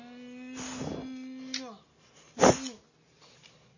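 A drawn-out vocal sound held on one steady note for about two seconds, then a short, loud vocal burst that drops in pitch a little later.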